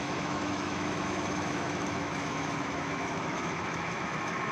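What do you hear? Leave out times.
Heavy vehicle engine running.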